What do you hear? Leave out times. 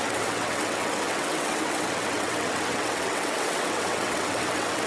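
Heavy farm machinery running steadily during corn silage harvest.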